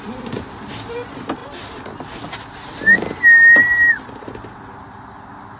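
A single high whistle, held at a steady pitch for about a second, about three seconds in, over a faint steady background hiss.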